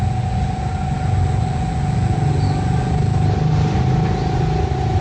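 A low, uneven rumble, with a thin steady whine above it.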